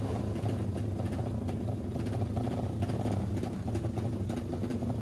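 Engine of a 300 cc-class Honda drag-race motorcycle idling steadily and loudly at the start line, with no revving.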